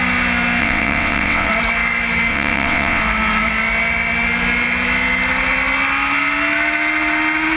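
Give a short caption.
Onboard sportbike inline-four engine at speed on track.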